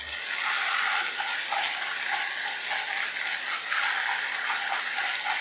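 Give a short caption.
Onion-tomato masala sizzling in oil in a pan while a wooden spatula stirs it, with frequent small scrapes and taps against the pan.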